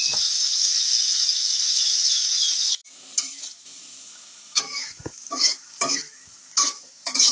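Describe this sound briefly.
Salted fish (jambal roti) pieces frying in hot oil in a wok: a loud, steady sizzle, with a metal ladle clinking against the pan a few times.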